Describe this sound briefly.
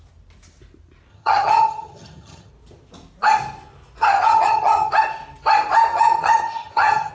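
A dog barking.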